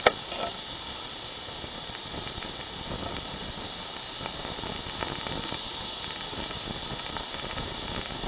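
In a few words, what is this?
machinery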